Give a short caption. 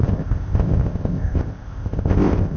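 Strong wind buffeting the microphone, a loud, uneven rumble with brief lulls.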